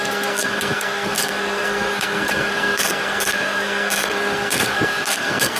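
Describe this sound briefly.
Steady hum with a high whine from a running inverter arc welder, with scattered sharp clicks of metal throughout.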